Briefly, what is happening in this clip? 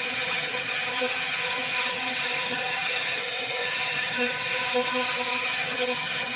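CNC router spindle running and carving wood with its bit: a steady whine made of several unchanging tones over the noisy hiss of the cut.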